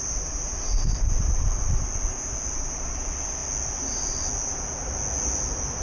日本, 北海道斜里郡斜里町 - Ohotsuku ocean